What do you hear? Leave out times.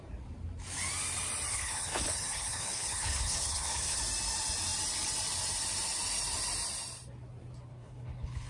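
Lego Technic electric motors, the golf buggy's ten L motors, whining steadily as they strain under heavy load through the drivetrain.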